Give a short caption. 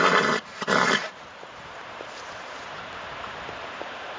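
A horse whinnying loudly.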